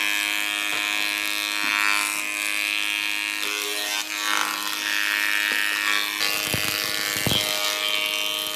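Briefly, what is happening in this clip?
Industrial thickness planer running with a steady hum.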